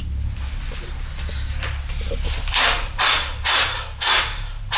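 A low steady drone, with five short, sharp hissing breaths in quick succession past the middle, about two a second.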